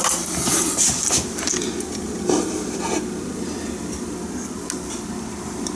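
Light clicks and knocks of handling, clustered in the first second or so and once more near the end, over a steady low hum of room tone.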